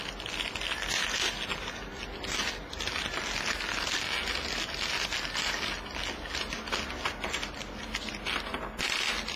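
Thin clear plastic bag crinkling and rustling as it is opened and handled, with scattered sharp clicks of small plastic parts. A louder burst of crinkling comes about eight and a half seconds in.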